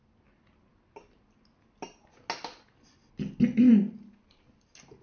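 Eating by hand from a plate: small clicks and scrapes of fingers and food on the plate. A short, pitched vocal sound a little past halfway is the loudest thing.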